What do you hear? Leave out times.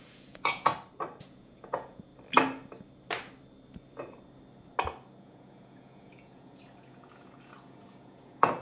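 Wine glass and bottle clinking and knocking as they are handled and set down on a kitchen countertop: a quick run of knocks, a single one.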